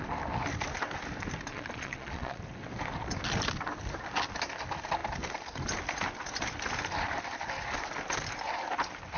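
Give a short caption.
Mountain bike riding down a rough dirt trail: a steady crunch of tyres on dirt and gravel, with constant rattling clicks and knocks from the bike and camera jolting over bumps.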